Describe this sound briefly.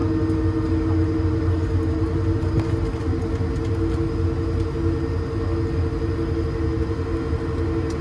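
Steady cabin drone inside an Airbus A220 on the ground after landing: a low rumble with two constant humming tones above it.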